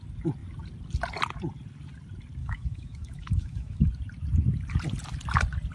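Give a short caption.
Hands sloshing and splashing in shallow muddy paddy water while feeling for fish.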